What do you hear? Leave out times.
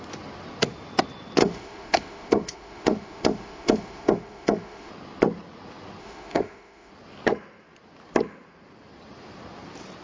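Hatchet chopping and splitting dry sticks against a fallen pine log.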